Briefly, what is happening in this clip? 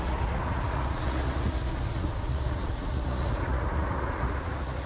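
Wind rushing over the microphone as a Dualtron Thunder electric scooter rides at speed, with a faint whine from its hub motors that drifts in pitch. The sound grows slightly louder through the stretch.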